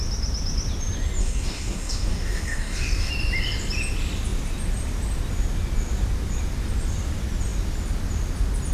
Court-St.-Étienne, Belgique - The forest
Very quiet ambience in the forest. Wind in the trees, birds, silence.